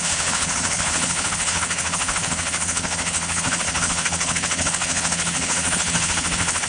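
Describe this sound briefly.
Bell 206 JetRanger III helicopter running with its rotor turning, a steady low hum under a thin high turbine whine.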